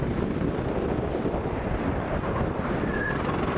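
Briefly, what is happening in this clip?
Go-kart engines running at speed on a kart track, heard from onboard over steady wind rush on the microphone; loud and continuous.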